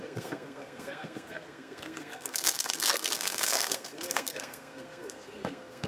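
Wrapper of a 2015 Panini Valor football card pack crinkling and tearing open. The crackle is loudest for about a second and a half in the middle, with quieter rustling and handling of the wrapper before and after.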